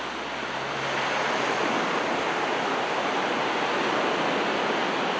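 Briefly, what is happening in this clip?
Calm ocean surf.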